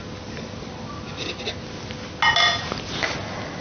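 A paintbrush set down on a watercolour palette: one short clink about two and a half seconds in, otherwise near silence.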